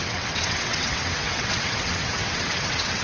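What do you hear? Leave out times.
Steady spring rain falling on wet maple leaves: an even hiss with scattered single drops ticking through it.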